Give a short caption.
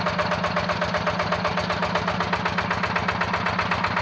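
Yanmar single-cylinder diesel engine on a G1000 hand tractor running steadily.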